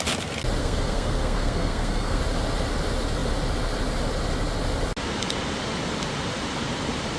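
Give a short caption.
Steady rain noise across a run of cut-together shots.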